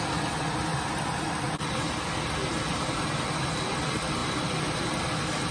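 Steady low rumble of a stovetop running on high heat, with a wok of chicken curry boiling.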